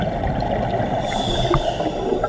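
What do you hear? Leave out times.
Muffled underwater rushing heard through a camera housing.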